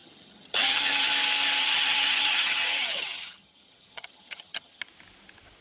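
Day Plus electric screwdriver motor spinning up sharply and running steadily for about two and a half seconds as it undoes a screw from a plastic alarm clock case, then winding down with a falling pitch to a stop. A few faint light clicks follow.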